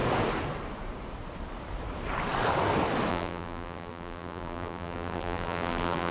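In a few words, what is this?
ocean waves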